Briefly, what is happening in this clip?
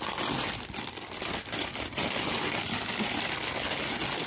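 Plastic packaging crinkling and rustling without a break as it is handled, the sound of a new bolt being taken out of its wrapping.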